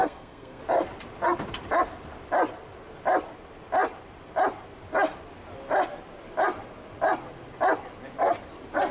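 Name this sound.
dog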